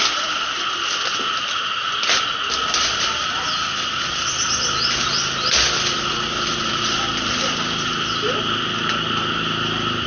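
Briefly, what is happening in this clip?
Steady insect chorus holding two even tones, with scattered sharp clicks and snaps over it.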